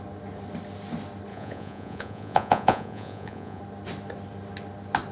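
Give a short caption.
A metal spoon tapping and scraping against a mixing bowl as tikka paste is spooned into yogurt.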